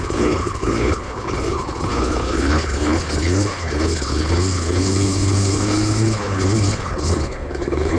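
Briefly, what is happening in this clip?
Trail motorcycle engine revving hard, its pitch rising and falling again and again as it works through the throttle, with rattling and clatter.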